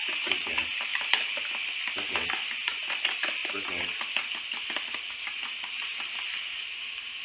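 A fork beating eggs in a plastic container, making quick repeated clicking taps, over the steady sizzle of sausages frying in a pan.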